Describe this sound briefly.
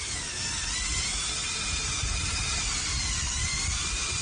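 Electric motors of a LEGO Technic Zetros trial truck whining through its gears as it drives, the pitch dipping several times as the motors slow under load.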